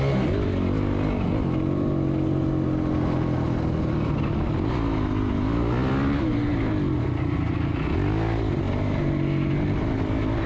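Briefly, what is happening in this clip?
Honda CRF250X's single-cylinder four-stroke engine being ridden hard. The engine's pitch rises and falls over and over as the throttle is opened and closed.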